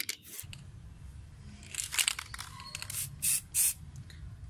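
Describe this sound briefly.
Aerosol spray paint can hissing in a series of short bursts.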